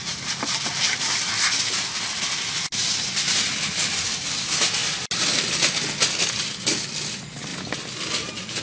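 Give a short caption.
Aluminium foil crinkling and plastic gloves rustling as hands wrap a fish in foil and rub chopped chili onto it.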